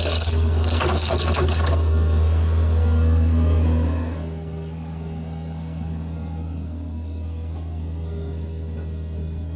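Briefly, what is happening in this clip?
Mini excavator's diesel engine running steadily while its bucket dumps soil and stones into a trench.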